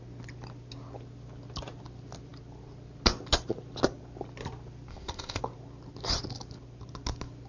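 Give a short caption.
Eating steamed red snow crab: shell and legs crack and snap now and then, with chewing in between.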